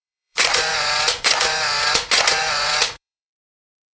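Camera shutter and motor-wind sound, three times in quick succession: each a sharp shutter click, a short whirr that wavers in pitch, and a closing click.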